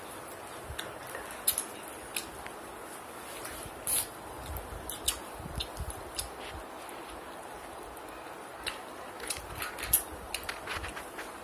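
Scattered small clicks and rustles from toffees being handled and eaten, coming irregularly over a steady faint hiss.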